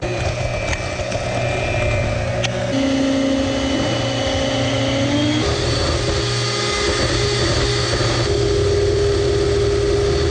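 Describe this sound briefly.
Electric stand mixer with a whisk attachment whipping heavy cream into whipped cream.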